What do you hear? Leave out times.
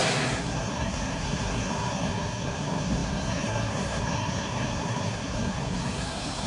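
Jet aircraft noise on an airport ramp: a steady whine over a rushing hiss.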